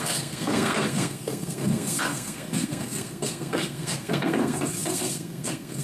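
Soft, irregular footsteps and shuffling of sneakers on a wooden walking platform, including slow steps on a prosthetic leg.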